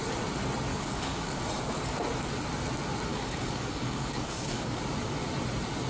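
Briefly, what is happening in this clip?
Food sizzling steadily on a teppanyaki steel griddle, with a few sharp clicks as metal spatulas tap and scrape the plate.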